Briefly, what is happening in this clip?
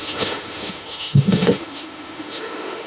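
Hands rummaging in wood-shaving nest bedding and picking up hens' eggs: faint rustling with scattered soft knocks and clicks.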